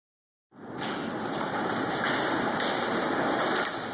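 Large hailstones pelting window glass in a heavy storm: a dense, steady roar with sharp clicks of single stones striking, starting abruptly just under a second in.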